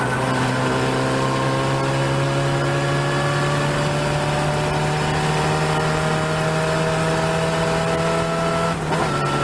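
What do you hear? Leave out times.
Open-wheel race car's engine heard from onboard at racing speed, its pitch climbing steadily between several quick upshifts.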